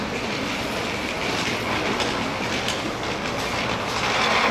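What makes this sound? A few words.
room ambience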